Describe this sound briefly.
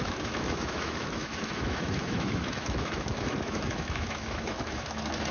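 A fishing boat's engine running steadily under a constant hiss of water spray hitting the sea surface, with a few short thumps on deck.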